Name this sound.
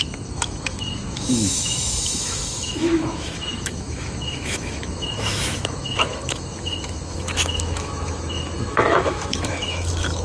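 insect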